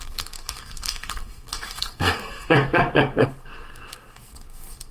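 Thin plastic card sleeve crinkling and rustling as a trading card is handled and slid into it. A brief voiced sound from the man about two and a half seconds in.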